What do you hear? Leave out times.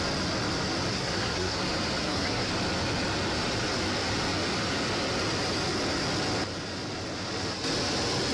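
Steady drone of a propeller aircraft's engines and propellers heard inside the cockpit during the approach.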